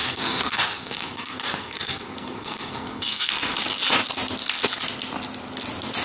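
Small plastic Shopkins toy figures tapping and clicking as they are set down one by one on a wooden tabletop, with rustling of handling, longest from about halfway through. A faint steady hum sits underneath.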